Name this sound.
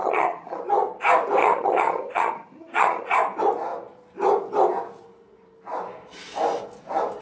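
dog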